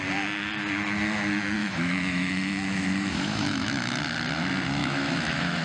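Motocross bike engines running hard as two dirt bikes power through a turn on a dirt track, the engine note rising and falling as the riders work the throttle.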